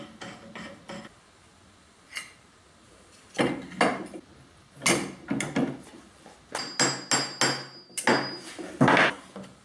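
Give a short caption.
Hand work with metal parts and tools: scattered knocks, taps and clinks, some ringing briefly.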